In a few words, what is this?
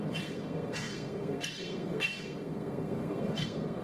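hammer on anvil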